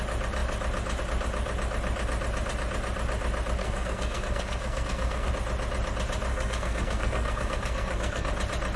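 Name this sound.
RC wheel loader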